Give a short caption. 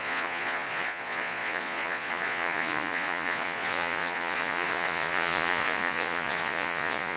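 A large audience applauding: dense, steady clapping with a few voices in the crowd.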